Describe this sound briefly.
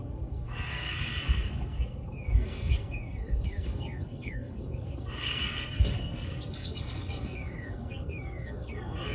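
Wild birds singing: a series of short downward-sweeping chirps and a few bursts of a higher buzzy trill, over a faint steady low rumble, with a couple of brief soft knocks.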